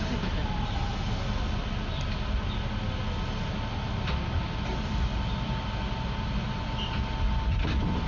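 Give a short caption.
Nankai electric commuter train heard from the driver's cab, running on the rails with knocks over rail joints, and slowing into a station as a falling electric whine comes and goes.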